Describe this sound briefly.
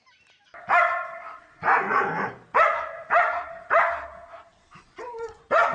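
German shepherd dog barking in short single barks.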